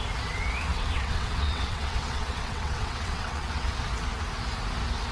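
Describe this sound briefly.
Heavy rain falling steadily with a low rumble underneath, and a bird calling now and then in short rising chirps.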